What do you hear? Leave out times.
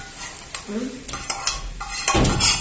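Irregular clatters and knocks of objects being handled.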